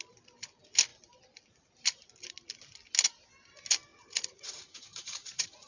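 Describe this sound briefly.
A plastic 3x3 Rubik's cube being turned by hand.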